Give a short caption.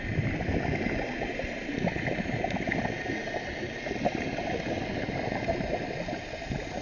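Underwater sound of scuba divers' regulators.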